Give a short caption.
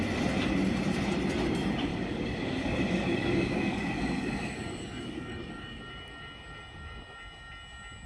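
Empty flat wagons of a TasRail freight train rolling past over a level crossing.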